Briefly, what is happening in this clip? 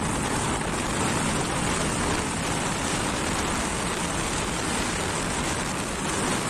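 Steady wind rush on the microphone of a sport motorcycle cruising at about 90 km/h, mixed with road and traffic noise, with no clear engine note standing out.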